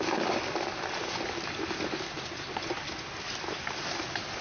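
Light knocks and taps on a wooden plate, a cluster of them about half a second in and then a few scattered ticks, as food is handled and set down on it.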